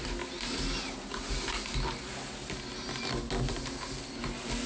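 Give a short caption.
Irregular clicks and ticks over a steady low hum.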